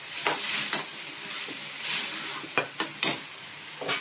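Metal spatula stirring and scraping thick pav bhaji in a metal kadhai, over a steady sizzle from the simmering bhaji. The spatula clicks sharply against the pan several times, three in quick succession about three seconds in.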